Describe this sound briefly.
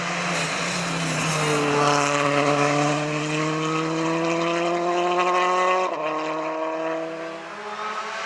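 Rally cars passing one after another at full throttle, each engine revving hard up through the gears, its pitch climbing steadily and dropping back at every upshift.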